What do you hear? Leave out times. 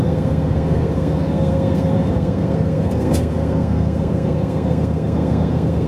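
Scania Enviro 400 double-decker bus driving at speed, heard from inside the passenger saloon: a steady diesel engine drone with road and tyre noise.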